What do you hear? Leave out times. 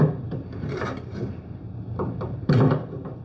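Knife blade scraping and prying under a decorative molding on a wooden vanity top: irregular scrapes, clicks and knocks.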